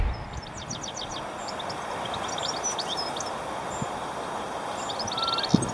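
Small birds chirping and twittering over a steady outdoor background hiss, with a quick trill of rapid repeated notes near the end.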